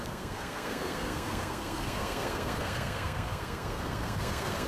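Sea surf washing onto the beach, with wind buffeting the microphone as a steady low rumble.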